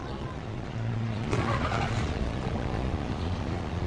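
A car engine running steadily with a low hum that sets in under a second in, and a brief louder rush about one and a half seconds in.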